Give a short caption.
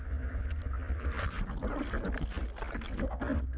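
Whitewater rushing and splashing around a surfboard, with wind and water buffeting a board-mounted GoPro's microphone in a steady loud rumble.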